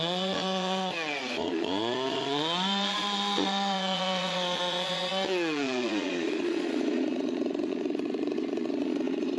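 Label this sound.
chainsaw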